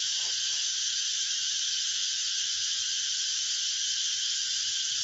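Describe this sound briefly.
A steady, unbroken insect chorus, high-pitched and layered in several bands, holding at one level throughout. Faint scattered low sounds sit underneath.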